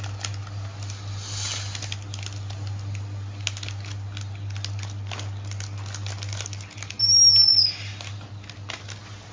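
A plastic snack wrapper crinkles and clicks as it is handled and opened, a run of small irregular ticks over a steady low hum. About three quarters of the way in, a short high-pitched chirp is the loudest sound.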